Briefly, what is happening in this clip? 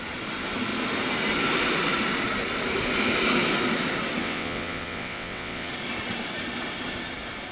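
Locomotive-hauled passenger train of sleeper and couchette carriages rolling past along the platform, wheels rumbling and hissing on the rails.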